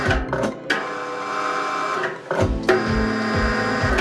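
Metal lathe running with its chuck spinning, giving a steady mechanical whine. A low thump repeats about three times a second and pauses for a moment in the middle. A few sharp clicks are heard.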